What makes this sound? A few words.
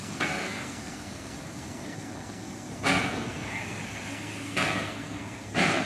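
steam locomotive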